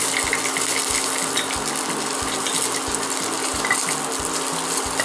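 Portable induction hob running: a steady hum and hiss with a soft low pulse repeating about three times a second.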